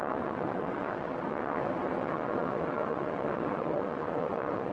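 Boeing 929 Jetfoil's gas turbines running steadily: an even jet-like rush with a faint whine.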